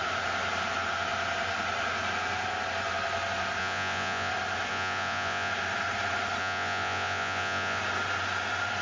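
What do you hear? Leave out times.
Nissan 350Z's V6 engine and drivetrain running steadily at low revs through a Torvec infinitely variable transmission, a constant drone with hiss over it and no rise or fall in pitch.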